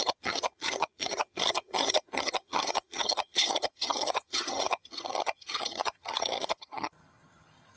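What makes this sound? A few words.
glass jar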